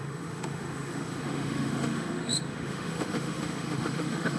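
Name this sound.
vehicle engine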